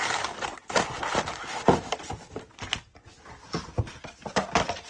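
Cellophane-wrapped trading-card packs crinkling as they are pulled out of a cardboard box, followed by a few light knocks and taps as the packs are stacked on the table.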